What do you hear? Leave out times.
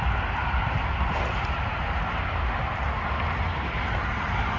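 Steady traffic noise from a nearby multi-lane road: a continuous rushing hiss over a low rumble.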